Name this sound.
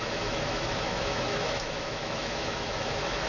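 background noise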